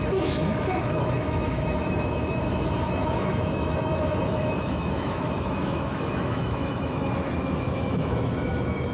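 A CSR Zhuzhou 'AMY' light-rail train heard from inside the car while it runs: a steady rumble of wheels on track with a whine of several tones that slowly fall in pitch in the second half.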